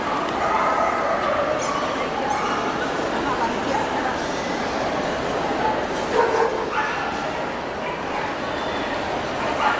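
A dog barking and yapping in short bursts, a cluster about six and a half seconds in and more near the end, over the steady chatter of a crowd in a large hall.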